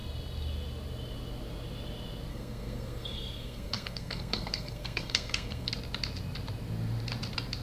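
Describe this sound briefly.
Computer keyboard typing: runs of quick keystrokes broken by short pauses, over a steady low hum.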